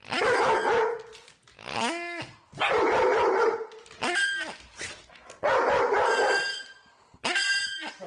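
Puppies barking and yipping in repeated loud bursts, one of them a short high yelp about two seconds in.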